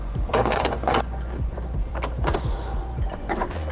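Socket wrench with a 10 mm socket clicking in short, irregular runs as a taillight mounting bolt is tightened down to snug.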